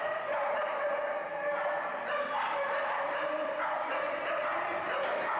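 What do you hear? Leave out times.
A dog barking and whining in high-pitched yips almost without pause.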